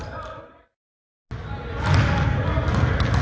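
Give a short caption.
Basketballs bouncing on a gym floor among indistinct voices in a large echoing gym.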